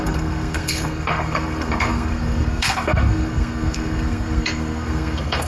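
Scattered metallic clicks and clinks from a hydraulic shop press working a Triumph Spitfire axle's universal joint as its bearing cap is forced out of the yoke. The sharpest click comes a little under three seconds in and is followed by a dull knock.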